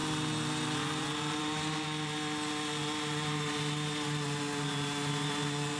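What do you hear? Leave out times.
Small 43cc petrol engines of two Ching Yee CY50 mini cultivators running steadily under load while their four-rotary tilling blades break up hard, unworked soil.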